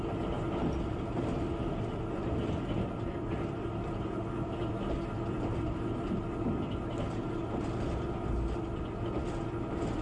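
Interior running noise of a JR Kyushu KiHa 72 diesel railcar travelling at speed: a steady drone with wheel-on-rail noise.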